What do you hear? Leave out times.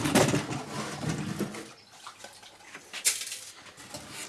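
Handling noises from an emptied equipment case being packed up and moved: rustling of cloth and cord, scattered knocks and taps.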